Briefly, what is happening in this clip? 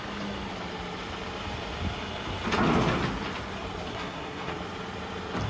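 Volvo garbage truck with a Superior Pak body running steadily while collecting bins, with a few sharp clunks.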